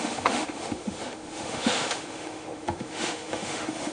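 Soft, irregular clicking of laptop keyboard keys being typed on, over a faint steady hum.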